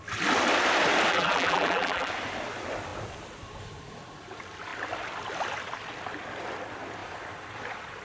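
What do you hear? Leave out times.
Small waves breaking and washing up the beach, one after another.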